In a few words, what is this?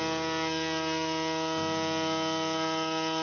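die grinder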